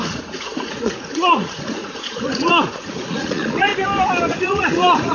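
Several voices shouting and calling out at once over the splashing of people wading and pushing bamboo-framed hand nets through shallow water.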